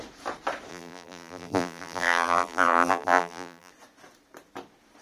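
Padded fabric soft gun case being handled and dragged against a cardboard box: rustling, light knocks and clicks, with a louder scrape lasting about a second just past one and a half seconds in.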